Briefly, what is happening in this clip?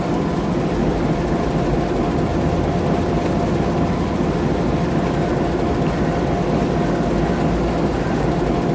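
Model B class diesel locomotive running slowly along the track with a goods train: a steady mechanical hum with a faint steady whine.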